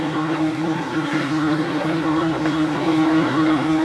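Steady low electrical or mechanical hum on two pitches, with faint hiss: background room noise.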